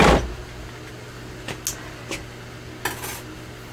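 A short scrape and knock as a manual die-cutting machine is slid aside on the work table, followed by near silence with a few faint light clicks.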